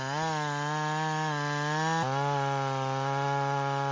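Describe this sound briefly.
Old Husqvarna 77 two-stroke chainsaw running under load as it cuts through wood.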